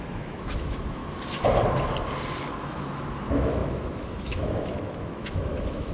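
Road traffic rumbling on the bridge overhead, a steady low rumble with two louder swells from vehicles crossing, about one and a half and three and a half seconds in.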